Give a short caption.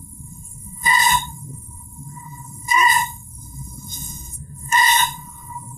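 Lure call for the lesser mouse-deer (kancil).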